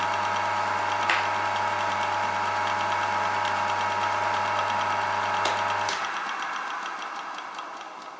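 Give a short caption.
Homemade metal lathe turning a metal workpiece, the tool cutting and throwing off chips, with a steady motor hum and whine.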